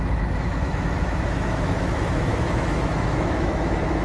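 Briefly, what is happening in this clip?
Scania truck driving on the highway: steady engine drone and road noise heard from inside the cab.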